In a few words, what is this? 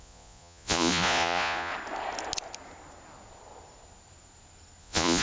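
revolver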